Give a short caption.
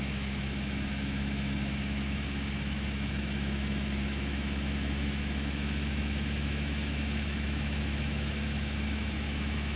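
Single-engine light aircraft's piston engine and propeller droning steadily in flight, heard from inside the cabin.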